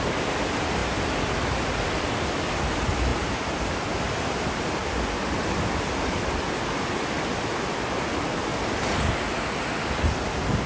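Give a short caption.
Floodwater of a river swollen by heavy rain, rushing and churning fast: a steady wash of water noise.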